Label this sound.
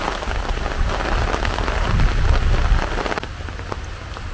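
rain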